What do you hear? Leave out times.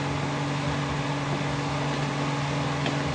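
Steady machine hum in the shop, with a few faint clicks as a reamer is turned slowly by hand with a speed handle in a 6T70 valve body's accumulator bore.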